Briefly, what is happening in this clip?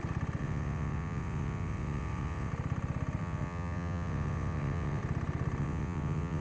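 Indoor go-kart's small engine running continuously, heard from the driver's seat as the kart laps the track, its note shifting a little with throttle.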